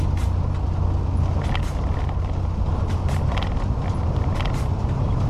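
Truck cab interior while driving: the diesel engine and road noise drone steadily and low, with scattered light clicks and rattles.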